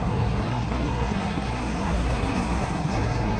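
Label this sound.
go-kart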